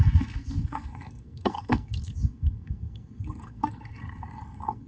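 Dark, soapy liquid poured from a plastic scoop into a plastic spray bottle, splashing and dripping as the bottle fills.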